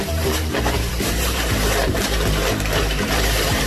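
Plastic shopping bags rustling and crinkling as hands dig through them and pull out a wrapped item.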